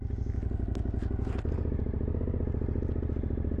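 Suzuki V-Strom motorcycle engine running steadily at low speed, with an even fast pulse and a couple of sharp clicks about a second in.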